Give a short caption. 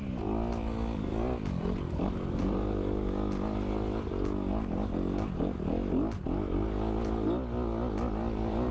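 A 2019 Honda CRF250RX's single-cylinder four-stroke engine under way on a rocky dirt-trail climb.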